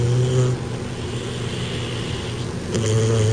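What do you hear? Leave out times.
American Bulldog puppy snoring in his sleep.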